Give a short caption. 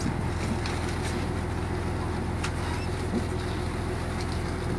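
Steady drone of a fishing boat's engine, with a few faint knocks and clicks scattered through it.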